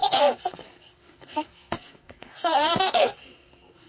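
Baby laughing in two bursts, one right at the start and another about two and a half seconds in, with a brief click between them.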